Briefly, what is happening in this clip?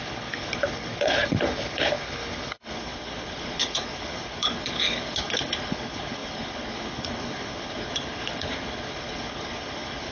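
A spoon stirring a milky tapioca-pearl mixture, knocking and clinking irregularly against the sides of the container.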